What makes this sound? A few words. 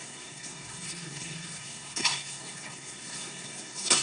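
rabbit cage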